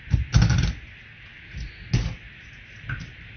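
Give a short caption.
Knife filleting a largescale blackfish on a wooden cutting board.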